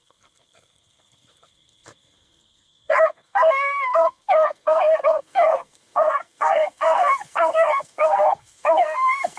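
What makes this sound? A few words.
beagle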